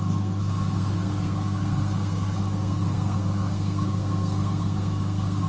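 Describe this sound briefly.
Steady low mechanical hum of a marine aquarium's pumps and equipment running.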